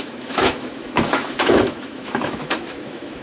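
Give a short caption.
Scattered sharp knocks and clacks at irregular intervals over a faint steady background.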